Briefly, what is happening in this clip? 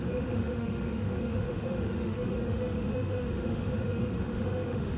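Steady mechanical hum of running machinery with a constant mid-pitched tone.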